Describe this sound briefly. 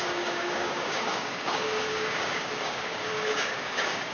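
Wagons of a military freight train rolling past, with wheels clicking irregularly over the rail joints.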